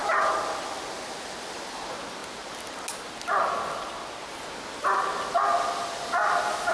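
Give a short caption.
Young scent hounds baying as they run a hare, in repeated short runs of yelps.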